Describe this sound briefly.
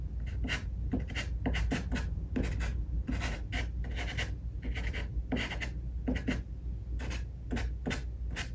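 A soft pastel stick dragged on its side across paper in short, irregular strokes, a dry scratchy rubbing.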